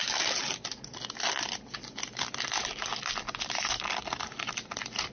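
Pokémon Battle Styles booster pack's foil wrapper crinkling and tearing as it is ripped open and the cards are pulled out. The crackling stops near the end.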